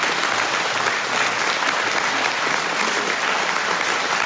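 Concert audience applauding: dense, steady clapping.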